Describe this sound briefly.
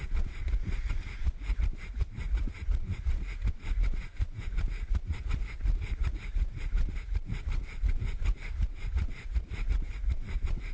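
Wind and handling noise on a camera microphone carried by a runner.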